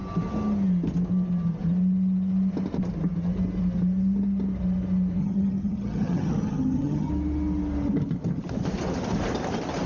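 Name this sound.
garbage truck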